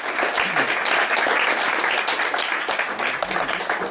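Audience applauding, many people clapping at once.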